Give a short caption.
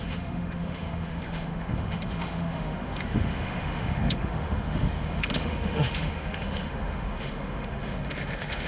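Steady low hum of a car's idling engine inside the cabin, with scattered small clicks and rustles of food and packaging being handled.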